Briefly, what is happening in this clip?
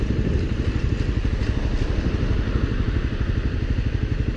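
Motorcycle engine running at low road speed with steady wind rush.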